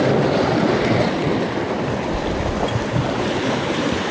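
Sea surf washing in against shore rocks: a steady rush of water that swells briefly just after the start.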